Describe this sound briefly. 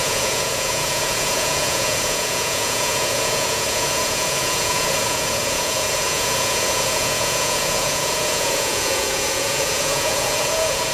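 Homemade gas turbine engine running loud and steady with a high whine.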